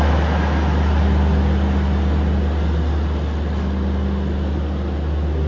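Passenger train pulling slowly out of a station, heard from on board: a steady low drone and hum of the moving train.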